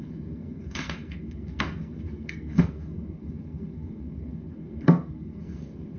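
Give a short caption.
Cardboard shipping box being cut open and handled: scattered sharp knocks and scrapes of the cardboard, about six of them.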